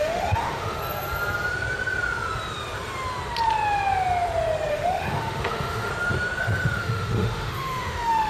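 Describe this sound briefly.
Fire engine siren wailing in slow, steady cycles.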